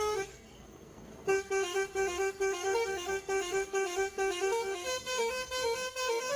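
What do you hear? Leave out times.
Telolet multi-tone truck horn playing a tune of short notes that step up and down.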